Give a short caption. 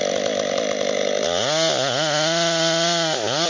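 Stihl MS 500i two-stroke chainsaw with a 36-inch bar and hand-filed square chain, running at full throttle while cutting into a large tree trunk.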